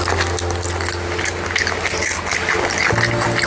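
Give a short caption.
Close-up biting and chewing of a saucy fried chicken leg piece.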